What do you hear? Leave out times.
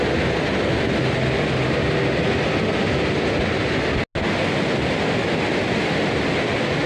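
Steady rushing of water in an indoor water park's lazy-river channel, a constant even din.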